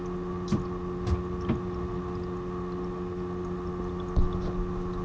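Steady hum of a small 9-volt submersible pump circulating coolant through a homemade laptop water-cooling loop, with a few faint knocks, the clearest near the end.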